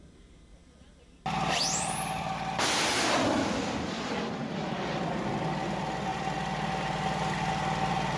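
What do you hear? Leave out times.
Antiaircraft rocket launch: a rising whistle.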